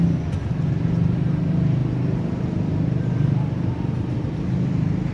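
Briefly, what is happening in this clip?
Steady low engine drone, as of a motor vehicle running nearby.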